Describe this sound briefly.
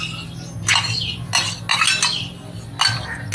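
Steel utensils clinking: a steel cup and metal spatula knock against a stainless-steel bowl as curd is tipped out onto marinated meat, with a string of sharp, irregular clinks.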